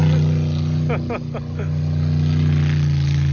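Ford pickup truck's engine running hard at steady high revs as it spins its wheels through deep snow while towing a boat, with a brief dip in the engine note about a second in.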